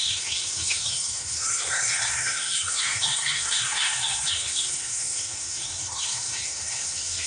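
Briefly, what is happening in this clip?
Birds chirping and calling at intervals.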